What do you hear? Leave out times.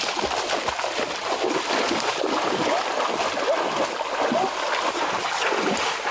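Irregular splashing and sloshing of people wading and running through shallow creek water.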